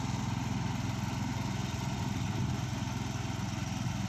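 Mini tractor engine running steadily with a fast even pulse, driving a rear-mounted rotary slasher that is cutting grass.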